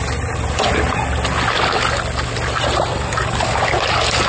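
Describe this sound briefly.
Rake dragging sticks and mud out of a beaver-clogged drain pipe in shallow water.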